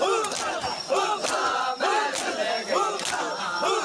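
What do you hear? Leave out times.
A dense crowd of men shouting and chanting together in mourning.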